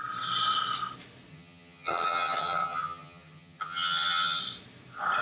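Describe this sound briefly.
A person breathing faintly through the nose close to the microphone.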